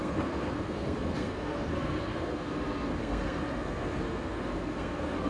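Metro train running at a steady pace: an even rumble with a steady hum, not rising or falling, the noise of a train running on its line.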